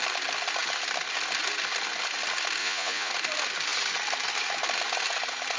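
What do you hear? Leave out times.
Continuous fast metallic clatter of pachinko balls rattling through a pachinko machine during a jackpot round.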